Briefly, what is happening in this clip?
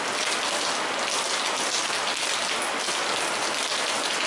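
Steady rain falling on a courtyard floor and garden foliage: a dense, even patter of drops with sharper individual drops standing out now and then.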